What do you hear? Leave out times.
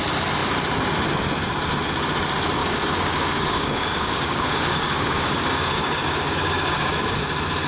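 Power rice thresher running steadily.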